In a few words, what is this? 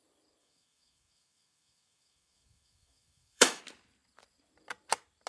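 rifle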